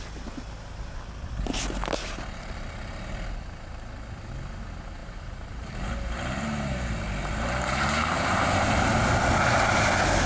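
Off-road 4x4 SUV driving along a dirt track toward and past the microphone: its engine revs up and down about six seconds in, then engine and tyres on loose dirt grow loud as it passes close near the end.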